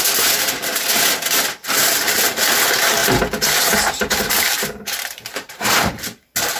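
Aluminium foil crinkling and rustling as it is handled, dying down near the end.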